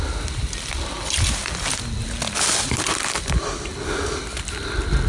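Dry grass and leaf litter rustling and crackling as a hand and snake hook push into it, in two short bursts about a second in and from about two to three seconds in, the second louder.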